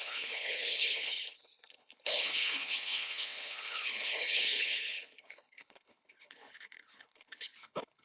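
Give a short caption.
Miter saw (chop saw) cross-cutting strips from a glued-up cherry and maple hardwood panel.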